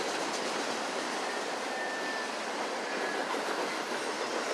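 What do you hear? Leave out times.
Autorack freight cars rolling past: a steady rumble of steel wheels on rail, with short high-pitched wheel squeals.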